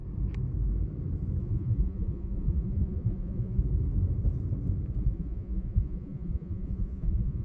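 Steady low rumble of a car driving on town streets, heard from inside the cabin: engine and tyre noise.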